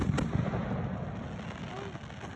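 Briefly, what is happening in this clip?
Aerial fireworks shells bursting.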